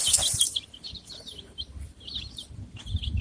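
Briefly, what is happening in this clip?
Chicks peeping continuously in quick high chirps around a brooding hen, with a few short low clucks from the hen.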